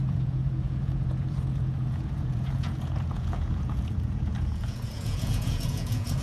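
Hummer H2's V8 engine running steadily as the truck drives slowly away, a low even hum. About four and a half seconds in, the sound turns louder and deeper, with more hiss.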